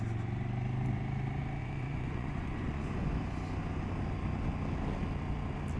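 KTM motorcycle engine running steadily on the move, with road and wind noise from riding.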